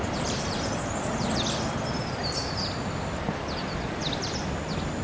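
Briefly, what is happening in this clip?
Steady outdoor background noise, with high, thin chirping calls repeating throughout.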